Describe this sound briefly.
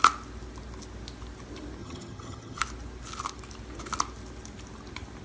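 A dog biting and chewing kernels off a corn cob held out by hand: faint, irregular crunches.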